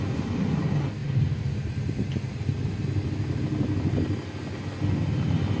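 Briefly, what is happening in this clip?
Low, steady rumble of helicopters flying through a storm, a film soundtrack heard through a TV's speakers.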